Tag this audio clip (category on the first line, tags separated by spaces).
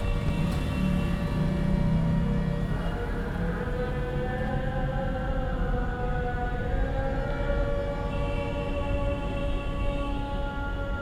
Soundscapes > Urban
Auto singer